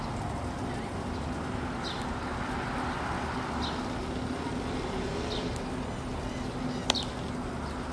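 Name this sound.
bird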